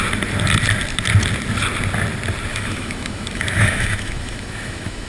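Skis swishing through deep powder snow, with low wind rumble on the camera's microphone; the sound fades over the last few seconds.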